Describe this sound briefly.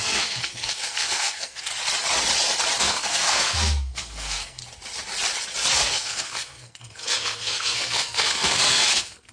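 Rustling and crinkling handling noise as a rubber Boglin puppet is moved about close to the microphone.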